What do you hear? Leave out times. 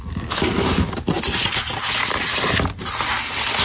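Paper rustling and crinkling, in irregular bursts, as sheets of old paper and a paper tag are handled and shifted on a journal.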